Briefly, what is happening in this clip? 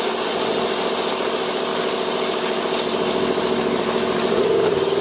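Aprilia sport motorcycle engine running steadily while riding.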